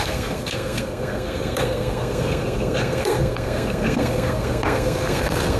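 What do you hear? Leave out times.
Spatula stirring sugar and vanilla into pudding in a stainless steel mixing bowl, scraping and knocking against the metal with several sharp clinks, over a low steady hum.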